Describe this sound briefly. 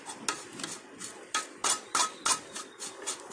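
Irregular clicks and clatter of a computer power supply's plastic cooling fan and sheet-steel case being handled and pulled apart.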